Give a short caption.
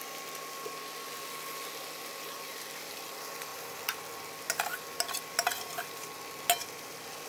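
Mashed vegetables being stirred into a frying onion-tomato masala in a steel pan with a wooden spatula: a steady low sizzle.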